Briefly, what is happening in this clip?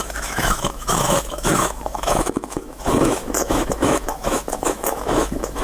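Close-miked biting and crunchy chewing of hard pink moulded treats: a dense run of crisp cracks and crackles, with louder bites now and then.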